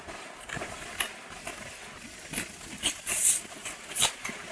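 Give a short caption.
A paperboard retail box being opened by hand.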